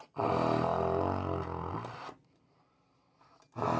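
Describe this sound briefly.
Trumpet blown to make very low, buzzy notes that sound like a tuba or sousaphone, or a big fart. It gives three long blasts with short pauses between them, and the first slides down in pitch as it starts.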